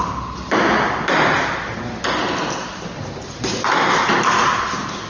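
Celluloid-type table tennis ball clicking off bats and the table in a rally, about six hits spaced irregularly from half a second to a second and a half apart, each with a short ring.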